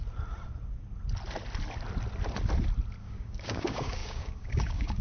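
Hooked striped bass thrashing and splashing at the water's surface beside a kayak, in several bouts of splashing over a steady low rumble.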